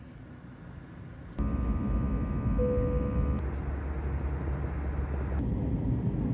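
Airbus A320 cabin sound of engine and airflow noise in short clips cut together about every two seconds. A quieter first clip gives way to louder engine noise with steady whining tones, and the sound cuts off abruptly at the end.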